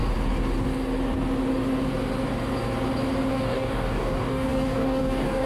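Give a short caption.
Diesel multiple unit standing at the platform with its engine running, a steady even hum with a low drone beneath.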